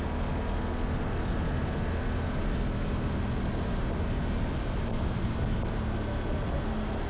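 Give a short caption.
Side-by-side ATV engine running steadily while driving, with tyre noise from a gravel road under a wash of noise.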